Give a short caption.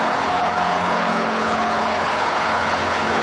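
Railway diesel engine running steadily at an even level: a low hum with shifting higher tones above it.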